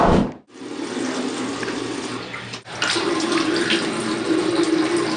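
A bathroom sink faucet running into the basin, with splashing as a man scoops water onto his face.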